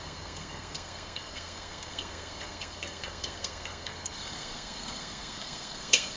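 Cooking oil poured from a plastic bottle into an aluminium pot, with faint scattered ticks and drips as the stream falls in. A single sharp click near the end.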